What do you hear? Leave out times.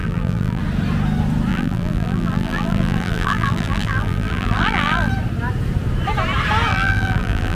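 Busy outdoor market lane: scattered chatter of vendors and shoppers over a steady low rumble of motorbikes riding slowly between the stalls.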